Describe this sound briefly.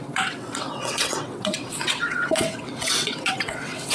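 Wet mouth sounds of people eating slippery acorn jelly: chewing and smacking, with many scattered short clicks.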